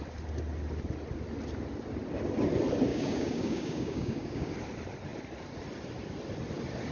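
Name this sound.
sea waves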